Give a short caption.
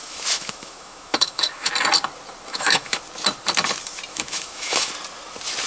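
Telescopic aluminium ladder clicking and clanking, metal on metal, as it is set up and hooked onto the roof-top tent's base.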